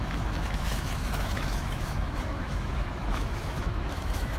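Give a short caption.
Steady outdoor city noise: distant road traffic under wind rumbling on the microphone, with a few faint clicks.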